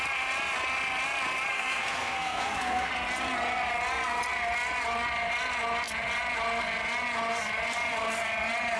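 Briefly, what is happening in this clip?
Electric starter cranking a 1956 Packard 374 V8 over steadily with its spark plugs out, a continuous whine that wavers slightly, the engine not firing. The valves on one bank are not seating, so those cylinders make no compression.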